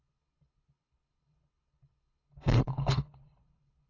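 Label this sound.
shotgun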